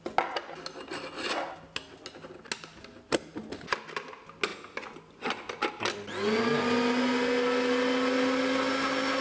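Metal and plastic parts of an Esperanza electric meat grinder clicking and knocking as they are fitted into place. About six seconds in, the motor switches on, spins up quickly and settles into a loud, steady hum.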